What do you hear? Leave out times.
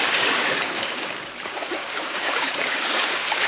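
Bow wave of the sailing ship STS Malcolm Miller rushing along the hull under sail in light wind, heard from the ship's lee quarter.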